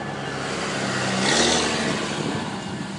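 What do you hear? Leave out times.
Distant Florida East Coast Railway diesel locomotives pulling a freight train away from a stop, running under power as they work up to speed.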